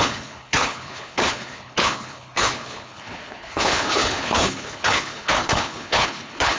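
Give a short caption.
Pistol shots fired in rapid strings, many as quick pairs, with short pauses between strings.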